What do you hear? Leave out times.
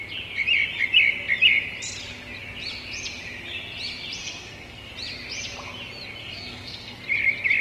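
Songbird chirping ambience.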